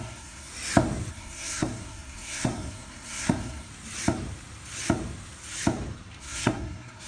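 Chinese cleaver slicing a lotus root into thin slices on a wooden chopping block, one slow, even stroke a little under a second apart. Each stroke is a short rasp through the root that ends in a knock on the block, about ten in all.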